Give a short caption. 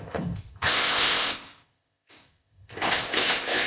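Cordless impact driver hammering a screw through a garage door's torsion-spring end bracket into the wood framing. It runs in bursts.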